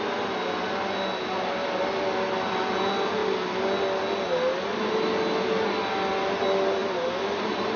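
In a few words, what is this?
vacuum cleaner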